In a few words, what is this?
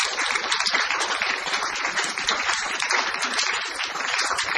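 audience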